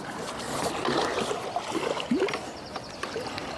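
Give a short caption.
Water splashing and sloshing as a mirror carp is drawn into a landing net and the net is lifted out of the water.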